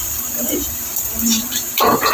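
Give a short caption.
Wooden spatula scraping and knocking against a nonstick frying pan, with irregular clatters.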